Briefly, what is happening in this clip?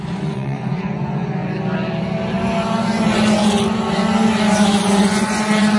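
Dirt-track compact race cars racing in a pack, several engines running hard at once.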